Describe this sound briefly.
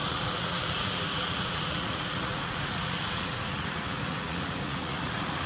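Steady high whine of jet aircraft engines on an airport apron.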